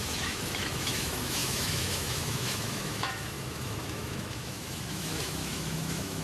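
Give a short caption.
Metal spatula scraping and clacking against a wok as fried rice and noodles are stir-fried, with sizzling over a steady low rumble.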